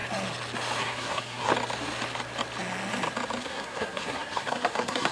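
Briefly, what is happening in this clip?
A sleeping cat snoring.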